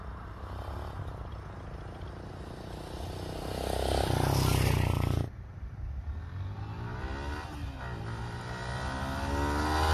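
Traffic passing on a road, mostly motorcycles. One vehicle swells louder and cuts off abruptly about five seconds in. After that, motorcycle engines draw near, their pitch bending and climbing as they grow louder toward the end.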